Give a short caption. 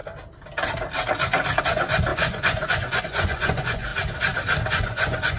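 A carrot being grated on a stainless-steel box grater into a bowl, with quick, even rasping strokes.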